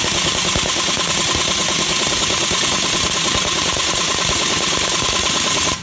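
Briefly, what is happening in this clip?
Air impact wrench.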